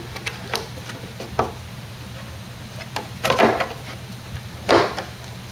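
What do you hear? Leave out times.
Handling noise: a few scattered clicks and knocks.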